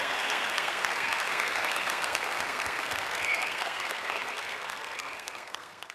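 Large concert audience applauding, with a few rising-and-falling whistles over the clapping. The applause fades out near the end.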